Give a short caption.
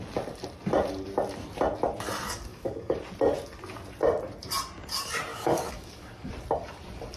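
Metal spoon stirring a thick ham salad in a stainless steel mixing bowl, with repeated clinks and scrapes of the spoon against the bowl.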